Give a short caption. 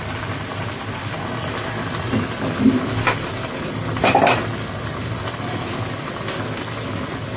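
Malpua batter sizzling steadily as it deep-fries in hot oil in a small kadai.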